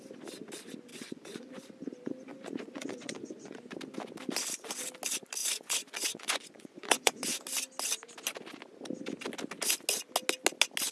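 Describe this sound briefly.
Snow shovel scraping and scooping snow.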